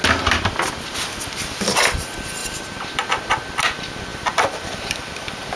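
Scattered light metallic clicks of knitting-machine needles being slid along the metal needle bed into working position, a dozen or so at uneven intervals, the loudest about two seconds in and just before four seconds.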